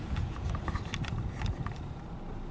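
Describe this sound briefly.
Belanger FreeStyler soft-touch car wash heard from inside the car.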